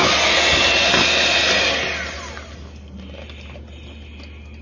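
Electric hand mixer running at high speed, its beaters churning thick sweet potato pie filling in a plastic bowl, then switched off about two seconds in, the motor noise dying away to a faint hum.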